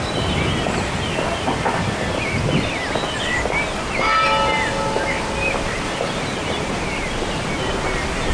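Small birds chirping in short rising and falling calls, with a single bell stroke ringing about four and a half seconds in and fading over a second or so.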